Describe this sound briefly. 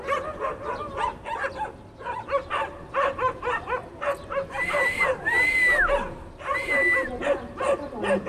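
Dogs barking repeatedly in quick short calls.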